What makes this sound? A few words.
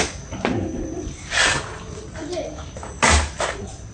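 wood fire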